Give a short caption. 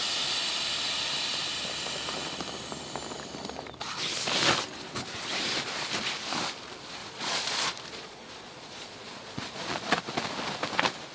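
Dry leaf litter and nylon gear rustling and crackling as camping kit is handled.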